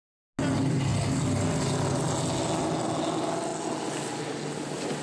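Outboard motor of a motorboat running close alongside, a steady engine tone under a rush of wind and water. It cuts in abruptly about half a second in and grows a little fainter.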